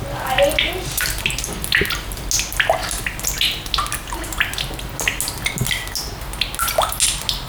Hoetmar, Germany - Sounds of a new home...
... sounds of a home, "near to the soil"... that remains a project and a building site...